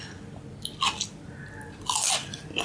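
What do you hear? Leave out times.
Close-miked biting and chewing of raw vegetables (cucumber, tomato and carrot sticks).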